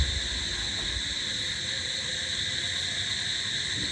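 Steady chorus of crickets, a continuous high trilling with no breaks. Light wind buffets the microphone briefly at the start.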